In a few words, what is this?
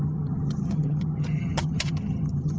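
car, DVD case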